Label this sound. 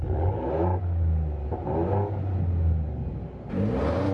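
truck exhaust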